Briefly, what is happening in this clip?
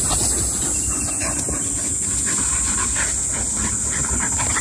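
Labrador puppies play-fighting in grass: dogs panting, with scuffling and short knocks as they wrestle.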